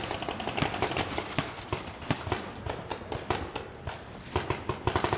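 Paintball markers firing: a quick, uneven string of sharp pops from several guns at once, with a faster, even burst near the end.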